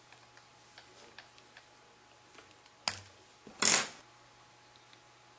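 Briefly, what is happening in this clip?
Wire cutter/stripper working heavy 10-gauge power wire.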